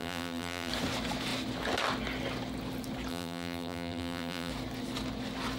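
A sheet of paper towel torn off a roll: one short, sharp rip about two seconds in, the loudest sound, with light paper rustling and a faint steady hum.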